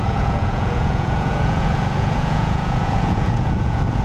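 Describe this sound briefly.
Motorcycle engine running while riding.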